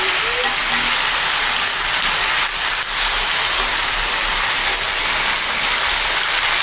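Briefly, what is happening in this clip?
Chicken pieces shallow-frying in oil in a wok: a steady sizzle.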